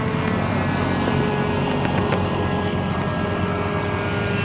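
Motor and propeller of a small handmade foam RC airplane in flight overhead, a steady, even drone.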